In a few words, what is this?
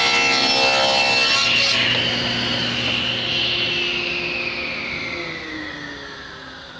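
table saw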